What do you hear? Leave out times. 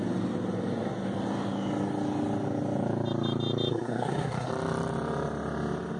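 A stream of motorcycles riding past one after another, the engines overlapping in a continuous drone. Individual bikes' engine notes drop in pitch as they go by.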